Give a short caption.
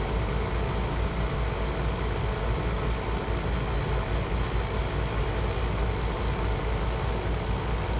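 Heat pump outdoor unit starting up in heat mode after its defrost board's five-minute delay.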